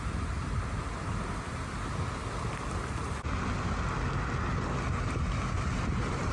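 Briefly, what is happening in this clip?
Gusts of a hurricane rainband's wind buffeting the microphone.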